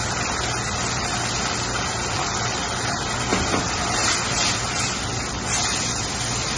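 Steady hiss of crushed-tomato sauce cooking in oil in a pan over a gas burner, with a few soft scrapes of a spatula stirring it.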